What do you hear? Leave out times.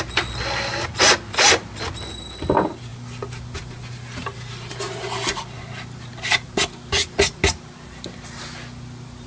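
Power drill driving screws into a plastic rope cleat in two short runs, with scattered clicks and knocks of the parts and the drill being handled.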